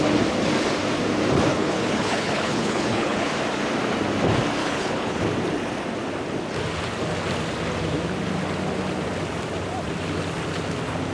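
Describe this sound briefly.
Outboard-powered boats running fast through rough water: a steady engine drone under the rush of spray and breaking waves, with wind buffeting the microphone.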